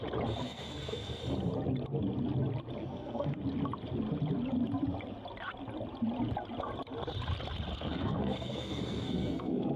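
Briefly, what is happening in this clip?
Underwater bubbling and gurgling from scuba divers' exhaled air.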